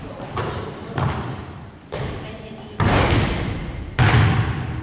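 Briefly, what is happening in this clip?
Basketballs thudding on a hardwood gym floor, about six separate hits at irregular intervals, each echoing in the large hall.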